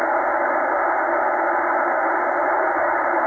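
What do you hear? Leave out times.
Tecsun H-501X shortwave receiver in upper-sideband mode giving a steady, thin hiss of band noise and static as it is tuned up through about 4.5 to 4.65 MHz. Everything above a narrow voice-width passband is cut off.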